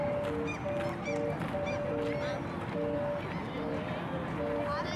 Helsinki - Organ Player and Gulls
Barrel Organ Player and Gulls.